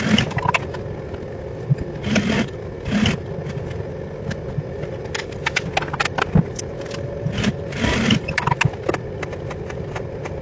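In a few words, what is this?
fabric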